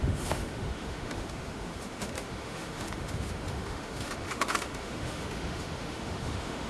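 Steady low outdoor noise of wind and sea, with a few short clicks and rustles of fishing tackle being handled, the clearest about half a second in and about four and a half seconds in.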